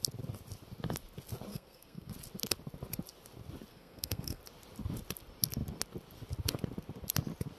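Footsteps crunching through snow at an uneven pace, with sharp crackling clicks and low thuds.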